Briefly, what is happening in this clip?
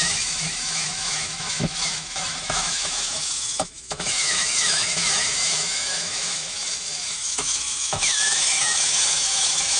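Cordless electric screwdriver motor and gearbox whirring as it backs out the Phillips screws of a laptop's bottom cover. It runs in long stretches with a few brief stops, and its whine dips in pitch now and then as the load changes.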